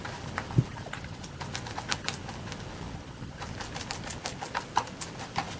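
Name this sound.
paint brush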